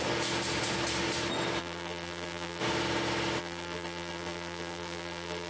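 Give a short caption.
A shop machine's electric motor running with a steady, constant hum.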